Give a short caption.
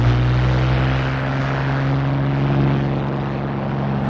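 Two Curtiss P-40 fighters' piston engines running at idle.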